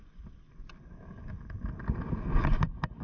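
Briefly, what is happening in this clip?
Knocks, bumps and rustling of handling gear inside a small boat.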